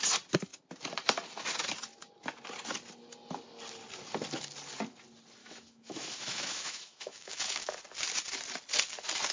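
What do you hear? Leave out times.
Cardboard box flaps, foam packing and plastic wrap being handled during unpacking: irregular crinkling, rustling and tearing, with scattered sharp clicks and knocks.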